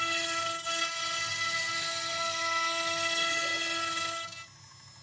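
Spindle of a homemade CNC router running at about 24,000 rpm while its bit carves letters into a wooden board: a steady, loud whine of several tones over cutting noise. About four seconds in it drops sharply quieter and most of the whine falls away.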